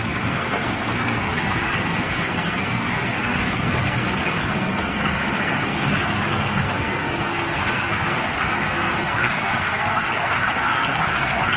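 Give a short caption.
Steady splashing of decorative fountain jets.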